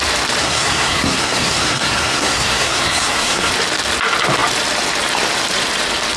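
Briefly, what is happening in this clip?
Meat and tomato stew sizzling steadily in a non-stick frying pan.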